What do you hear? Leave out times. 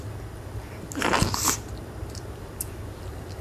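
Pomeranian dog biting and chewing watermelon: irregular wet crunches and smacks of small bites.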